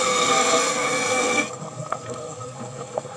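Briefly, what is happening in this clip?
Scuba breathing underwater through a regulator.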